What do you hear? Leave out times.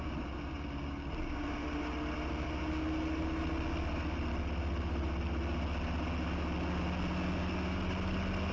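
Original Austin 7 four-cylinder side-valve engine under racing load, heard from inside the car.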